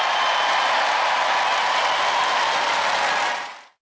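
Studio audience applauding and cheering, a steady wash of clapping that fades out quickly just before the end.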